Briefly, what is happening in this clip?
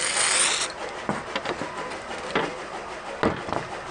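Aerosol spray can hissing onto a rusty saw blade in several bursts.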